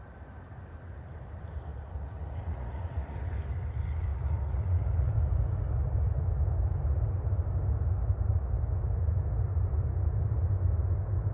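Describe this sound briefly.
Aircraft engine noise.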